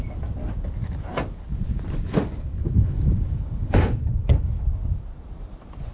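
Four sharp knocks or clunks, the loudest about three and a half seconds in, over a steady low rumble of wind or handling noise on the microphone.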